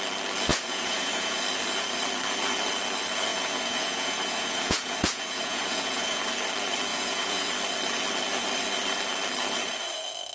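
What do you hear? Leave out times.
High-voltage flare corona discharge from a thin bare copper wire above a metal plane: a steady, loud hiss with a high-pitched whine as the DC voltage is applied.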